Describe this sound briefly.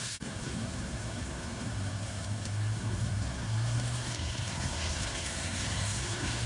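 Ground pork frying in a non-stick pan with onions and spices, sizzling steadily as it is stirred and broken up with a spatula.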